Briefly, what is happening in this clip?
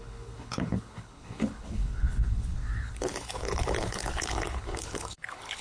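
Blended orange juice trickling and splashing through a plastic mesh sieve into an aluminium pot, with a spoon scraping and stirring the pulp against the mesh in many small ticks.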